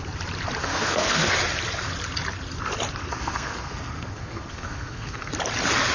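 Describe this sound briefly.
Shallow water trickling and sloshing, with several louder swells of water noise and a few small clicks.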